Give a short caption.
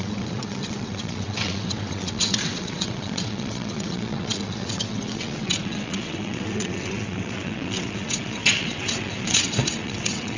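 Empty wire shopping trolley rattling and clinking as it is pushed along a hard floor.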